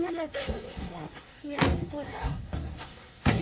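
People talking briefly, with a few sharp knocks or thumps; the loudest knock comes near the end.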